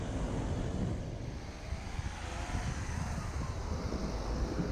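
City road traffic: cars' engines and tyres going past, under a steady low rumble.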